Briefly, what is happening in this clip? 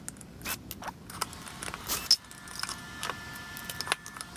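Small steel nuts, washers and bolts from an aircraft wheel clinking and rattling as they are handled and set down on a workbench, in many quick irregular clicks.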